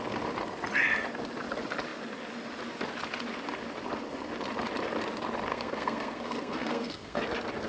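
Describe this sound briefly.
Mountain bike rolling fast down a dry dirt and gravel trail: tyres on loose gravel and the bike rattling and knocking over the bumps.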